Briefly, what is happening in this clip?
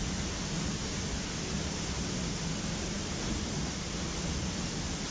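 Waterfall pouring steadily: a loud, even rush of falling water that does not change.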